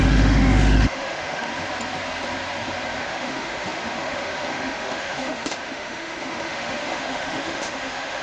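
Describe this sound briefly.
A loud, steady low mechanical hum, with short clicks and rustles of cardboard as a die grinder is handled and packed into its box.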